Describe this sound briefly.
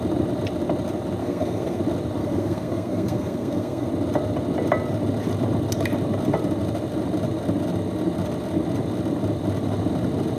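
Potter's wheel running with a steady low rumble.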